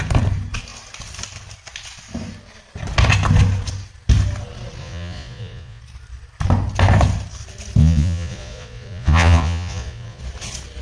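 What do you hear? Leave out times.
Fresh vegetables (tomatoes, garden eggs, peppers and onions) being taken from a plastic colander and set down in a plastic tub.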